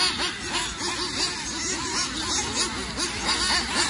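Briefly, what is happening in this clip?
Several nitro-powered RC buggy engines racing together.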